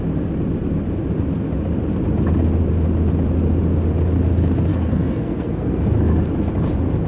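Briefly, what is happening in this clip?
Nissan Navara crew-cab pickup driving slowly on packed snow, heard from inside the cab: a steady low drone of engine and tyres.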